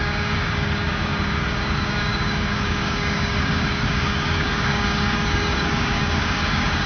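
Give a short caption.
Claas Jaguar 970 self-propelled forage harvester running under load, chopping standing corn and blowing silage up its spout into a truck's forage box: a steady engine drone with several held tones that shift in pitch a few times.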